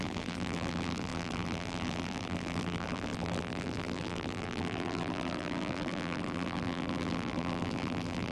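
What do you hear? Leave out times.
Propeller-driven piston engines of a Piper L-4 Grasshopper and a Cessna Bird Dog in flight: a steady drone.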